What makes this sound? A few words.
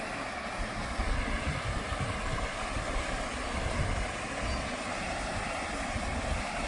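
train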